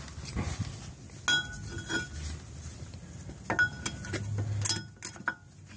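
New front brake pads being set into the caliper bracket of a 1999 Toyota Camry: the steel pad backing plates and their clips clink against the bracket several times, sharp metallic clicks with a brief ring.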